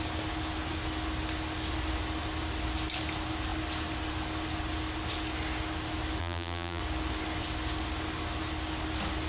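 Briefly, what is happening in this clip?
Small dog nosing and pushing a plastic water bottle used as a treat dispenser, giving faint scattered clicks and crinkles of the plastic.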